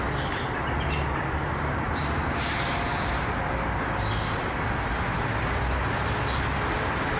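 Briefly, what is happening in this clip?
Steady outdoor background of low rumble and hiss, with a few faint, short, high bird chirps scattered through.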